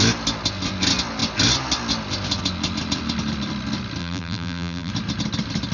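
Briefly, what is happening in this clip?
Yamaha Banshee 350's parallel-twin two-stroke engine, bored .030 over and running pod filters and aftermarket dual pipes, idling while it warms up after a cold start following months of sitting. The throttle is blipped again and again, each time the revs falling back to idle.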